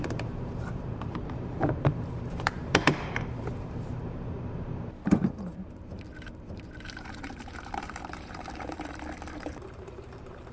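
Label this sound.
water dispenser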